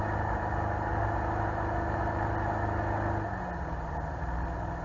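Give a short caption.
Jet boat engine running steadily under way, with water noise from the hull.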